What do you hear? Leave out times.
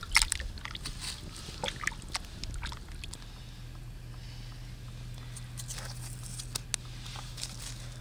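Meat and onions frying in a pan, sizzling and crackling with scattered ticks.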